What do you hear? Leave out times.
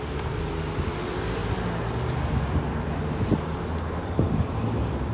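Road traffic: cars driving past on the street over a steady low hum.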